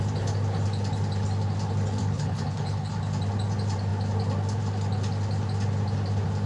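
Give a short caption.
Hot-air rework station blowing on a phone's circuit board to heat and reflow a power IC, its blower giving a steady, even hum.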